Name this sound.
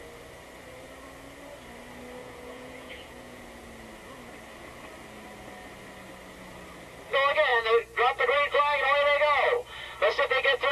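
voice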